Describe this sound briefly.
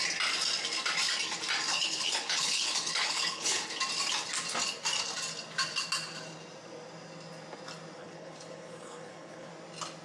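A metal spoon stirring a drink in a drinking glass.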